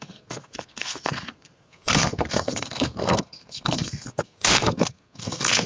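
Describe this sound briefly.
A printed card being handled.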